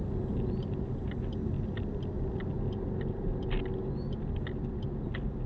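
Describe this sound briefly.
Cabin sound of a 2023 Suzuki Dezire with a manual gearbox, driving: a steady low road rumble in which the engine is barely audible. Over it come scattered light rattles from a phone camera knocking against the dashboard and a rosary hitting the dash cam.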